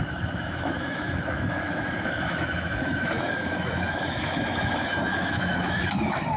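Toyota Land Cruiser 4x4 engine pulling steadily up a steep rocky climb, with tyres working over loose stones. There are a few sharp knocks near the end.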